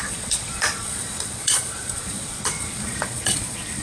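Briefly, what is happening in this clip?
Metal utensils clinking on cookware.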